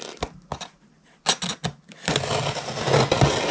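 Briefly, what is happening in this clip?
A cardboard shipping box being opened: a utility knife slits the packing tape, the tape is ripped off the cardboard, and the flaps and packaging rustle, in irregular bursts with short pauses.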